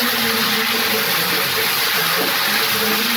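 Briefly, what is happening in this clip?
Dhokli and cluster-bean curry sizzling and bubbling in a hot kadhai as it is stirred with a slotted spoon: a steady hiss, with a faint steady hum underneath.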